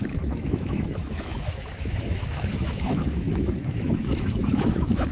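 Wind buffeting the microphone with a steady low rumble, over water splashing and slapping against an inflatable kayak pushing against a strong current, with scattered short splashes.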